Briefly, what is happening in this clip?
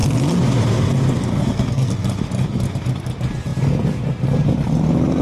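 Shelby Cobra's 427 side-oiler V8 running through its side pipes as the car pulls away.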